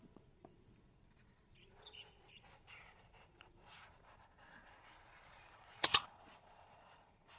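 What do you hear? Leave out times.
Cardboard retail box being handled and opened by gloved hands: scattered taps, scrapes and soft rustles of card.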